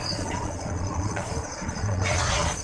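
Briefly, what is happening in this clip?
A cricket chirping steadily with evenly spaced high chirps.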